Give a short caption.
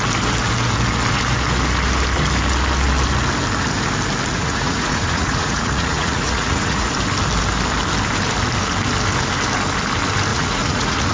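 Catfish and cauliflower curry simmering in a pan, its gravy bubbling with a steady, fine crackle of small bubbles.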